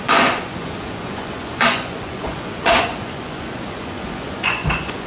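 Metal baking pans clattering against each other on a countertop: a loud clank just after the start, two more clanks about a second apart, then a couple of faint taps near the end.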